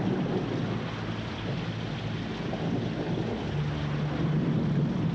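Heavy storm rain and wind, a loud, steady hiss, with low held tones underneath that shift about three and a half seconds in.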